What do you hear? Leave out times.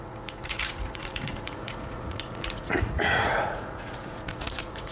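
Hands handling small parts at a motorcycle engine cover: scattered light clicks and rustling.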